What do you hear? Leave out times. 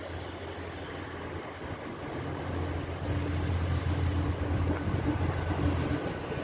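Irish Rail diesel multiple unit pulling into the platform and slowing.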